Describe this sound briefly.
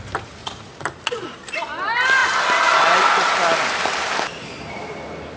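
Table tennis play: a string of quick, sharp clicks as the ball strikes the paddles and the table, with crowd voices in the background.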